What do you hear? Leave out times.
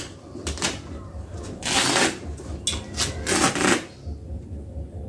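A knife cutting and ripping through the stitching and striped cloth cover of a rain-soaked kapok mattress: a run of short snips and rips.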